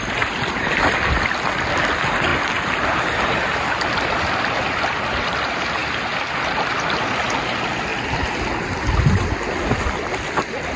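Shallow creek flowing over gravel, a faint steady rush of water, with a few light clicks and a low thump about nine seconds in.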